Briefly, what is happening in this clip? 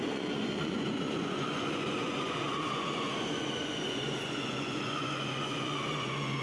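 Madrid Metro 8000-series electric train arriving at an underground platform: a rumble that grows louder as it runs in. Its traction motors' whine falls in pitch as it brakes, levelling off as the train nears a stop.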